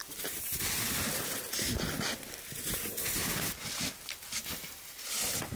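Snow shovel scraping across the cleared ground and pushing through snow, with a few separate strokes.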